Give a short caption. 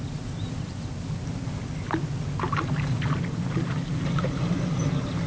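A small hooked fish splashing at the water's surface.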